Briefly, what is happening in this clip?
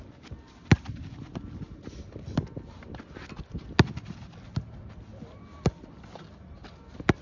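Football being struck and controlled on artificial turf.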